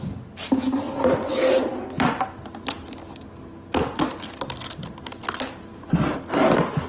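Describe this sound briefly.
Clicks, knocks and rustling as the latches of an aluminium carry case are opened and its contents and a paper card are handled.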